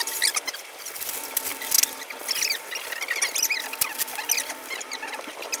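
Baking paper crinkling and rustling in irregular crackles as it is pulled off its roll and spread out flat by hand.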